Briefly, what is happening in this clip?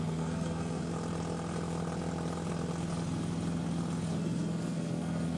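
Cessna 150's Continental O-200 four-cylinder engine and propeller coming up to full power for take-off.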